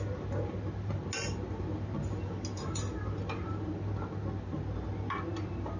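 A few light clinks of a steel spoon against a steel saucepan holding jalebis in sugar syrup, the loudest about a second in, over a steady low hum.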